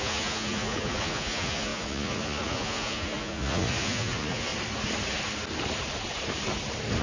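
Fishing boat running fast on open sea: wind buffeting the microphone and spray hissing off the hull over a steady engine hum. A brief thump comes about seven seconds in.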